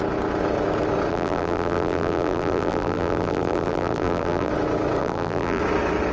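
Small air-cooled single-cylinder diesel engine running steadily, driving a piston air-compressor pump that is pumping up the tank. The sound cuts off suddenly near the end.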